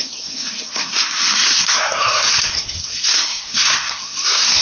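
Plastic bag and bubble wrap crinkling and rustling in a run of short bursts as they are pulled open by hand, with a sharp click a little before two seconds in. A brief pitched call, like a hen's cluck, sounds just after it.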